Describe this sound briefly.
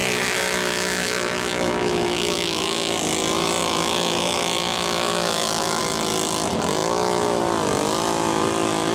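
Mud-bog ATV engines revving up and down in repeated surges as the quads churn through a flooded mud pit, with tyres throwing mud and water.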